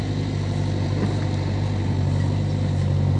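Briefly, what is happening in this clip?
JCB 3DX backhoe loader's diesel engine running steadily, its note rising and falling in level several times as the backhoe arm digs. Several sharp clanks of metal on metal cut through it.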